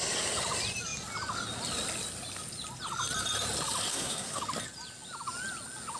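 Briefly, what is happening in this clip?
Water splashing and sloshing as water buffaloes wallow in a muddy pond, rising in several surges, while a bird calls over and over in short wavering notes.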